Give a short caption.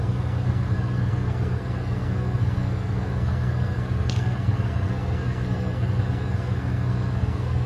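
Corded electric hair clippers buzzing steadily as they trim along a baby's hairline.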